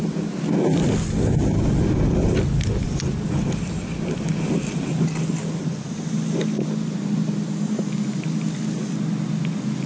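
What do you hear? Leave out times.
A steady low mechanical hum, like a motor running.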